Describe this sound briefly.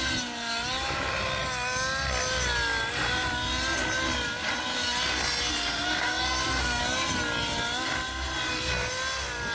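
Goblin RAW 700 Nitro RC helicopter flying, its nitro glow engine and rotor blades running hard. The pitch keeps swinging up and down as it manoeuvres.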